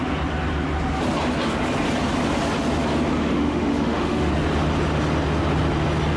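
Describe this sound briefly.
Mini excavator's diesel engine running steadily as the machine drives forward on its rubber tracks.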